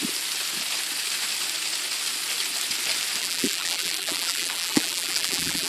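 Steady hiss of thunderstorm rain, with a few sharp taps close by, the loudest about four and a half seconds in.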